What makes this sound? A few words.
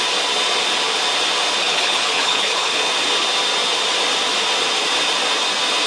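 vacuum cleaner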